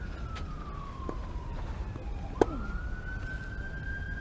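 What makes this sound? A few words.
siren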